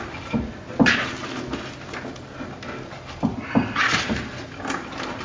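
Handling noises as shredded cabbage is scooped from a colander into a stoneware crock: a few short knocks, the loudest about a second in and a cluster around three and a half to four seconds in, with brief rustling of the cabbage.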